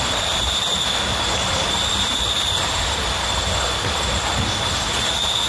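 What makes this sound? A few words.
insects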